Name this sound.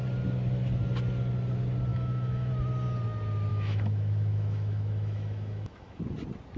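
truck engine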